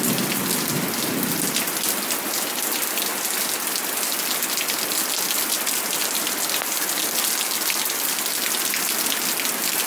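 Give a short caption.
Steady rain falling on a wet paved terrace and swimming pool, with the fine patter of countless drops.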